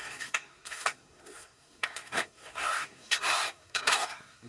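Metal spatula scraping the bottom of a frying pan in a run of short, uneven strokes, sometimes several a second, scraping out the leftover bits of fried egg and bacon.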